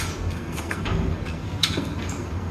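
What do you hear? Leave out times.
Eating sounds of shrimp from a seafood boil: chewing and mouth smacks, with scattered sharp clicks at irregular moments, over a steady low hum.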